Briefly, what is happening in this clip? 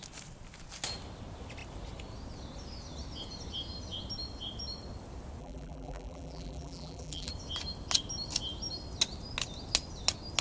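A songbird sings short, repeated twittering phrases in several bouts over a steady low background rumble.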